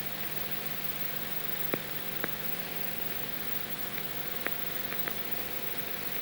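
Steady hiss and low hum of an old film soundtrack, with a handful of faint clicks and pops scattered through it.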